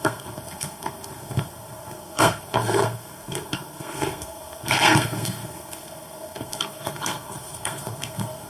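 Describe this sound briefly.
K'nex plastic rods and connectors clicking and snapping together, with pieces rubbing and tapping on a wooden tabletop: faint, irregular clicks and short scrapes.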